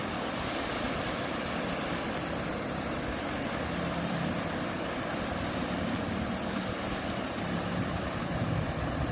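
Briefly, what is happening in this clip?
River water pouring over a low weir, a steady rush of whitewater.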